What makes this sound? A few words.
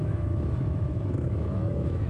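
motorcycle engine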